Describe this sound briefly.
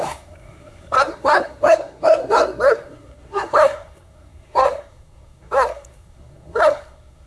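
A dog barking again and again: quick runs of three to five barks.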